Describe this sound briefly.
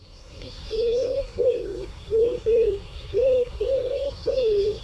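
Common wood pigeon singing: low cooing notes in a repeating phrase, each phrase with a long coo, a falling coo and two short ones. Small birds chirp faintly and more high-pitched behind it.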